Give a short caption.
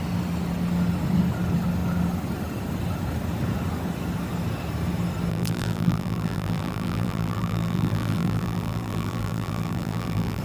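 Freight train of autorack cars rolling past, the steady running noise of steel wheels on rails.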